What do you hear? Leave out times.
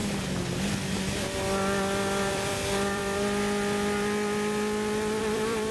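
Sports 2000 race car engine running hard at high revs, heard onboard at racing speed.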